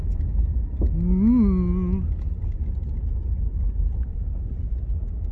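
A steady low rumble, with one short hummed voice sound that rises and then falls about half a second in.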